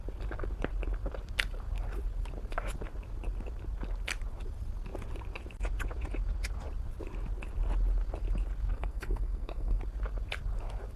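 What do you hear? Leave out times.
Close-miked eating of a chocolate mousse cake off a spoon: soft chewing and wet mouth sounds with frequent small, irregular clicks and crunches. A steady low hum runs underneath.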